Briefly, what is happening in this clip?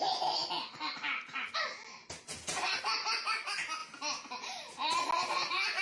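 Toddler laughing hard in repeated bouts, high-pitched, with short pauses between the bouts.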